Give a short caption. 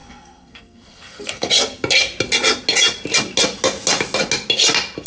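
A stainless steel pot set down on a gas stove's metal grate with two sharp knocks.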